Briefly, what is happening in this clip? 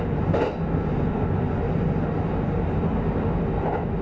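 Kintetsu 22000-series electric train heard from inside motor car Mo 22117, running steadily: a continuous rumble of wheels on rail with a faint steady hum.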